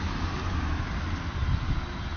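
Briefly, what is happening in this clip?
Steady road traffic noise from a queue of cars.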